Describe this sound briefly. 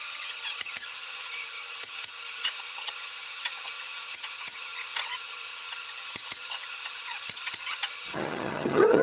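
Power-tool and knocking sounds from building a wooden frame.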